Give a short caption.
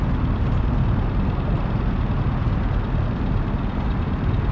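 Wind buffeting the microphone: a steady low rumble with no clear engine note.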